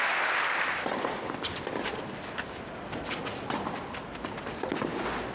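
Tennis ball being struck back and forth in a rally on a clay court: a handful of sharp racquet pops about a second apart. Crowd applause dies away in the first second.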